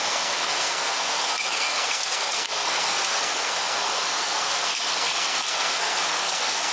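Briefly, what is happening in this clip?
Glass vial forming machine running: a steady hiss, likely from its gas burner flames, with occasional light clinks of glass.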